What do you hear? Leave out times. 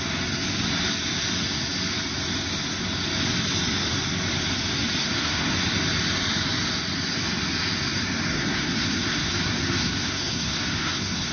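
Eurocopter EC135 rescue helicopter running on the ground, its turbines and main rotor turning steadily.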